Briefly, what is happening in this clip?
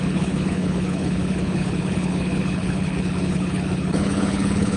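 Pratt & Whitney R-1340 nine-cylinder radial engine of a Noorduyn Norseman droning steadily at cruise power, heard inside the cabin along with the propeller and airflow noise.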